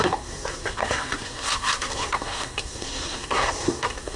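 Handling of cardboard packaging and small plastic parts: a string of irregular light clicks and short rustles as a USB cable is set down on a table and a plug-in power adapter is lifted out of its box.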